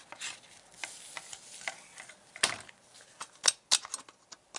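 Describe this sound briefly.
Clicks, snaps and small knocks of the rusty metal and plastic parts of a 1:18-scale Lamborghini Reventón model car being handled and taken apart.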